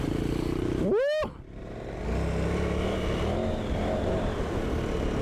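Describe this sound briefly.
Motorcycle engine running under way on a dirt track, with wind rumble on the helmet microphone.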